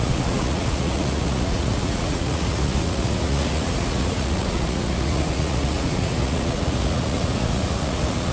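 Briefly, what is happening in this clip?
Waterfall pouring into a rocky gorge and churning through whitewater below: a steady rush of falling water that does not change.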